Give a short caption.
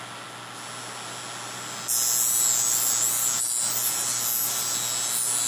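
Violet wand, a high-frequency electrostimulation device with a glowing glass electrode, running with a steady electrical hum and buzz.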